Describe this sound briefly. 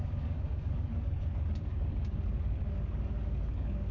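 UTB Universal 445 DT tractor's diesel engine running steadily, heard from inside the cab, with scattered light clicks and rattles.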